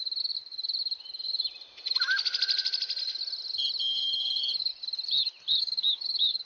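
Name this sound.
cricket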